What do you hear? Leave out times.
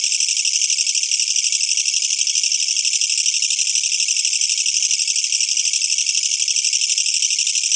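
A Mecopoda niponensis katydid (철써기) singing: one unbroken, high-pitched, dense buzzing trill that holds steady without pause.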